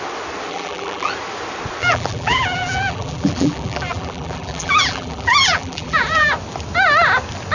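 Newborn Cavalier King Charles Spaniel puppy squealing in a string of short, high, wavering cries, starting about two seconds in, while its mother licks it clean just after birth.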